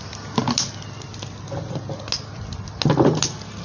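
Dry leafy branches and twigs burning in a wood fire, crackling with scattered sharp pops and two denser runs of crackle about half a second and three seconds in.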